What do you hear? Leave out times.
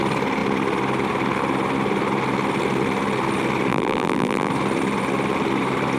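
Single-engine turbine helicopter of the AS350 Écureuil type running on the ground with its main rotor turning: a steady high turbine whine over the drone of engine and rotor, unbroken throughout.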